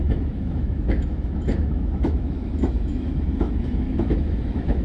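Passenger coaches of a train rolling past at low speed, their wheels clicking over rail joints about twice a second over a steady low rumble.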